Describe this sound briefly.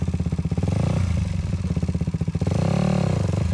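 Dirt bike engine running at a low, pulsing idle.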